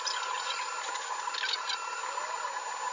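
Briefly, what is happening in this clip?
UP Plus 2 3D printer running a print: its stepper motors and fan give steady held tones under a fast, fluttering chatter, with a few brief clicks.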